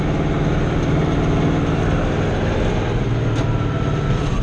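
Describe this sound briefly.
Fiatagri 88-94's 3.9-litre turbocharged engine running steadily under load while mowing, heard from inside the cab.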